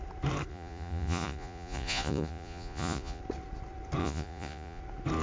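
Desoldering gun's vacuum pump switching on in short bursts, about six of them, each a fraction of a second, sucking molten solder off the capacitor leads on a circuit board. A faint steady high tone runs underneath.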